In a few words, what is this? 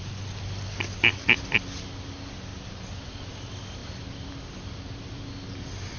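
plant rustling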